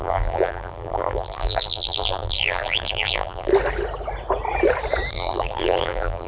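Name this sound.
bird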